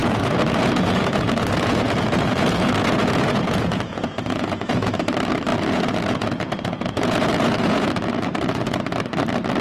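Fireworks display: aerial shells bursting in a dense barrage of overlapping bangs and crackle, thinning briefly about three and a half seconds in, then cutting off suddenly near the end.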